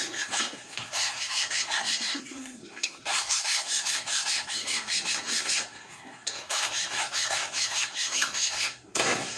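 Chainsaw chain being sharpened with a hand file: quick rasping strokes of the file across the cutter teeth, in runs of a couple of seconds broken by three short pauses.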